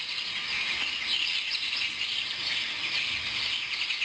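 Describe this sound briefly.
Recorded birdsong effect: many small birds chirping and twittering together in a dense, steady chorus that starts and cuts off abruptly.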